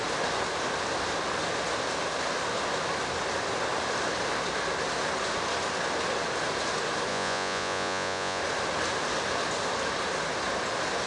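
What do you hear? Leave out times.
Loud, steady rushing noise that does not change, with no distinct events.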